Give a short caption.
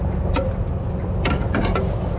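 A steel bar knocking and scraping caked mud and corn stalks off the blades of a tandem disc harrow.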